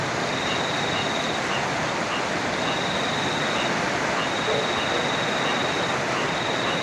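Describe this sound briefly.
Heavy rain and a rushing river: a steady, dense hiss of water, with a high thin trill that keeps starting and stopping over it.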